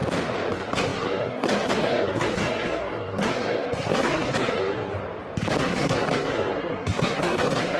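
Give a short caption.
Firework batteries firing in rapid, continuous volleys of shots and bursting stars.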